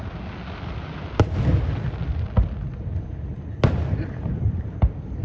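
Aerial fireworks bursting: four sharp bangs a little over a second apart, then a quick run of smaller pops near the end.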